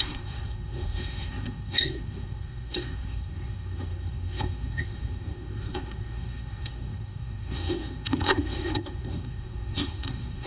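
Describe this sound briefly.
Etch A Sketch knobs being turned in short spells, the stylus scratching lines on the screen.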